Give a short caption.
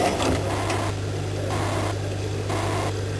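AEG Lavamat 76730 front-loading washing machine in its wash phase: the drum motor runs as the drum tumbles wet laundry through the water, sloshing and splashing.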